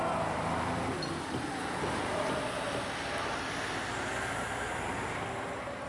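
Road traffic passing close by: engine and tyre noise as a police van drives past, easing off toward the end as a city bus approaches.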